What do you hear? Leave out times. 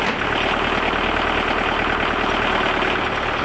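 Mahindra tractor's diesel engine running steadily while its front loader lifts a load.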